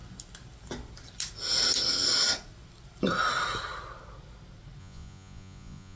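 A woman drawing a breath with a small mouth click, then letting out a short sigh that fades. Otherwise quiet room tone.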